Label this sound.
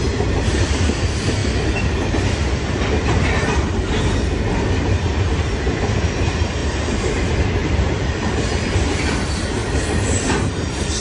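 freight train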